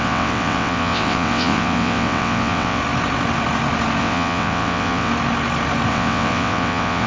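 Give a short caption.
Case 4T-390 3.9-litre four-cylinder turbo diesel of a 1996 Case 590 Super L backhoe idling steadily.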